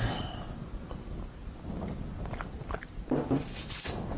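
A person drinking from a mug: quiet mouth and swallowing sounds with a few faint clicks, then a short voiced gulp a little over three seconds in and a brief hiss about a second later.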